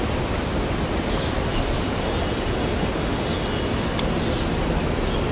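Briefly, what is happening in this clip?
Steady outdoor background noise with faint, scattered bird chirps and a few soft clicks.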